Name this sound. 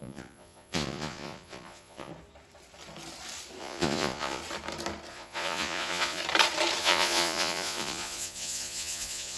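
water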